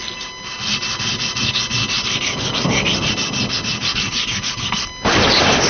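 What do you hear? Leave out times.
Utility-knife (cutter) blade being sharpened on a wet whetstone: quick, even back-and-forth rasping strokes of steel on stone.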